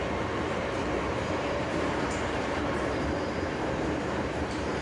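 MTR M-Train electric multiple unit running at speed through a tunnel, heard from inside the car: a steady rumble of wheels on rail and running gear.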